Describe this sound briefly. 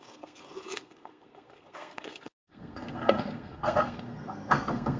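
Small scrapes and knocks of a plastic bucket as anchoring cement is poured from it into the hole at an iron railing's base.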